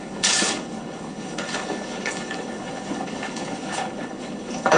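Marker working on a whiteboard: faint scratches and light taps, with a short hiss about half a second in and a sharp knock near the end.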